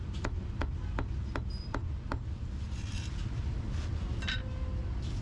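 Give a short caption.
Meat cleaver chopping roast meat on a wooden chopping block.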